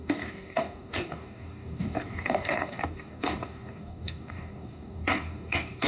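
Metal potato masher mashing a thick vegetable mixture in a stainless steel Instant Pot inner pot, with irregular clinks and knocks of the masher against the pot, about a dozen, sometimes in quick clusters.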